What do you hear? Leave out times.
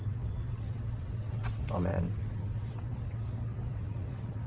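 Steady, unbroken high-pitched chorus of insects such as crickets, with a low hum underneath.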